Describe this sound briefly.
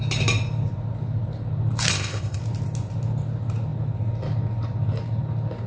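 Eating at a table.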